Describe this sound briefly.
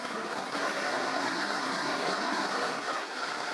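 Electric jigsaw mounted under a homemade jigsaw table running steadily while ripping plywood, its motor giving an even whine.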